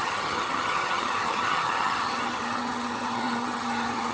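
Harbor Freight electric heat gun running steadily, its fan blowing hot air to dry acrylic paint. Under the rush of air is a low steady hum that comes in stronger about halfway through.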